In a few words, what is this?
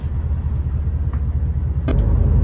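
boat engine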